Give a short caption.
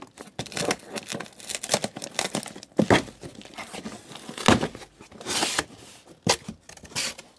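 Cardboard and plastic packaging being torn and crinkled as a sealed case of trading-card boxes is opened, in irregular short bursts, with two sharp clicks.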